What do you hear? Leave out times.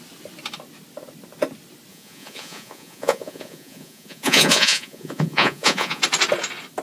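Hand pump of a cooling-system pressure tester being worked on a marine diesel's expansion tank: scattered clicks and knocks from the pump and fittings.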